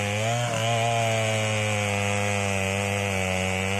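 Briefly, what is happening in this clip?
070 chainsaw, a large two-stroke saw with a long bar, cutting into a mahogany trunk under load.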